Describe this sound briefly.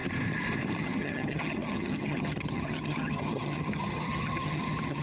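Kiteboard planing fast across choppy sea: a steady rushing hiss of water and spray along the board, mixed with wind on the microphone.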